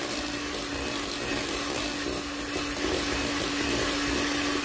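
Electric hand mixer running at a steady speed, its beaters churning cake batter in a glass bowl, with a steady motor hum; it cuts off right at the end.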